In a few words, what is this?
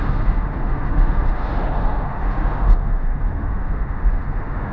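car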